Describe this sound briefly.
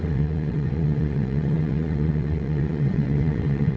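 Steady in-flight cabin noise of an Airbus A320: a constant low rumble of engines and airflow, heard from a window seat beside the wing.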